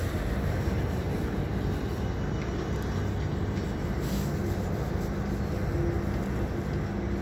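Steady low rumble of outdoor background noise with a faint steady hum.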